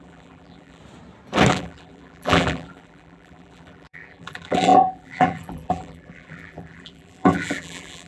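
Wet laundry being shaken out, with two sharp snaps of cloth less than a second apart and then a few lighter flaps. Near the end, metal dishes clatter against each other.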